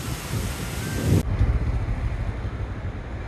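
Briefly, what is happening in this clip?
Surf breaking on a beach with wind buffeting the microphone and faint voices of people in the water.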